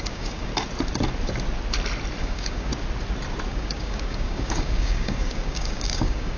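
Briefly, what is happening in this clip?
Scattered light clicks and rattles, a dozen or so at irregular intervals, as hands handle a netted lobster trap, over a low steady rumble.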